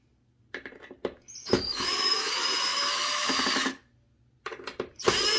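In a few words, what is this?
cordless drill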